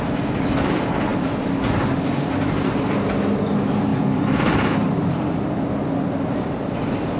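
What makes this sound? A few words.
bus engine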